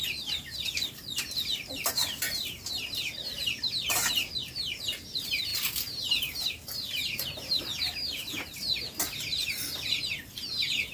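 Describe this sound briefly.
Chicks peeping continuously in quick, high, falling notes.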